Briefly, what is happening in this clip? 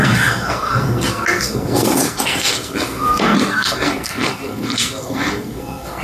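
Close-up eating sounds: a person biting and chewing food, with irregular wet mouth smacks and clicks.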